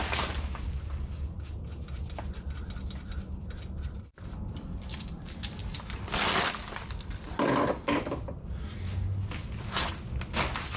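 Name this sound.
tools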